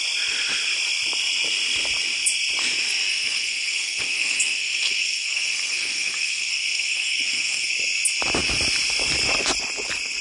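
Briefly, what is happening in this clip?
Steady chorus of crickets and other night insects, several shrill trills at different pitches.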